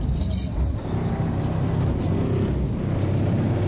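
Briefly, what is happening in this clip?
Vehicle horn honking.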